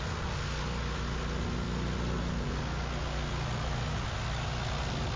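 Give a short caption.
Gas pressure washer's engine running steadily under load, with the hiss of its high-pressure water spray.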